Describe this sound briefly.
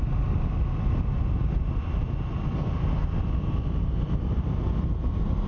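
Triumph Street Twin's 900 cc parallel-twin engine running, its pitch rising and falling with the throttle.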